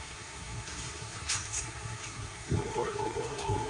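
One long, steady pitched call, rising briefly at its start and then held, beginning nearly three seconds in, after a few faint clicks.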